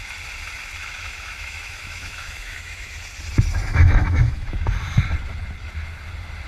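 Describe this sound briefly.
Wind buffeting an action camera's microphone as a skier speeds down a groomed run, with the skis hissing over the corduroy snow.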